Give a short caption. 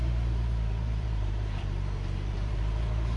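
Hoa Mai logging truck's diesel engine running at low revs with a steady drone, the truck crawling down a dirt forest track under a heavy load of acacia logs.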